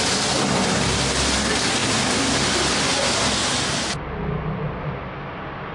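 A large mass of burning safety matches giving a steady hissing rush of flame. A little over three and a half seconds in, the sound cuts to a quieter, duller rush.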